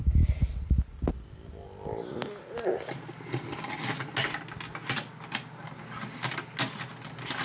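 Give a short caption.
A die-cast toy truck pushed across thin ice in a metal baking pan: irregular clicks and scrapes as its wheels grind and break up the ice.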